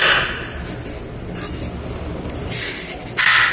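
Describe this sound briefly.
Knife slicing and peeling a canary melon on a wooden cutting board, in short scraping strokes through the firm flesh and rind, with light knocks of the knife and melon pieces against the board and dishes.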